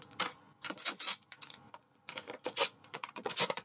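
DeWalt cordless impact driver backing out screws from a wooden cabinet panel, its hammering mechanism rattling in a series of short bursts.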